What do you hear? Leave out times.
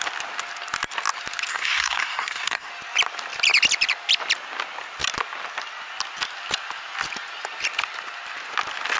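Irregular short clicks, scrapes and rubs of hands working at a car's interior trim and headliner edge.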